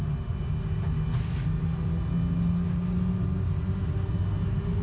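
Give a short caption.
Z 20500 double-deck RER electric train running, heard from the cab.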